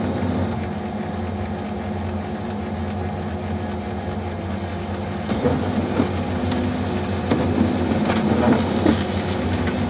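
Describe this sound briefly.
Kyocera Ecosys laser printer running a double-sided print job.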